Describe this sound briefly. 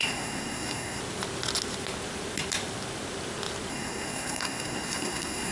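A handheld deburring tool scraping the edge of a laser-cut aluminum panel to take off leftover slag and burr, heard as a handful of short, separate scrapes and clicks, faint between strokes.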